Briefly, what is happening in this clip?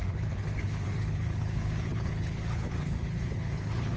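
A few sharp knocks.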